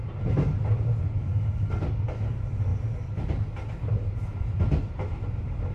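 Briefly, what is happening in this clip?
Inside a 24-series sleeping car of a moving train: a steady low rumble of the running coach, with the wheels clicking over rail joints now and then.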